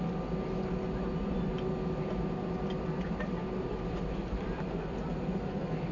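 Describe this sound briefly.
Cabin noise of an Airbus A320 taxiing with its engines at idle: a steady drone carrying a few faint held engine tones.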